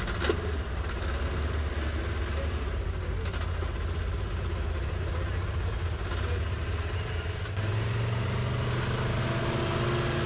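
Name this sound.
UTV engine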